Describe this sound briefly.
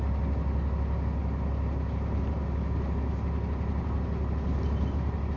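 Scania Omnicity single-decker bus running along, heard from inside the passenger saloon: a steady low engine and road rumble with a faint constant hum.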